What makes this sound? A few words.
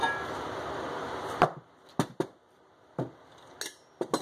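C-clamp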